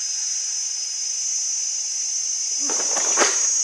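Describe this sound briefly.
Insect chorus, a steady high-pitched buzz.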